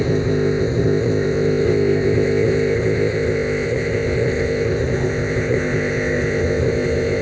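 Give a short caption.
An engine running at one steady speed: a loud, constant drone that never changes in pitch.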